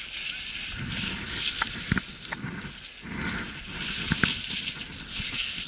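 Dry fallen leaves rustling and crackling on the woodland floor, with a few sharp snaps of twigs.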